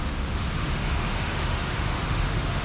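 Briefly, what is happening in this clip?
Steady road traffic on a wet road: vehicle engines rumbling and tyres hissing over the water.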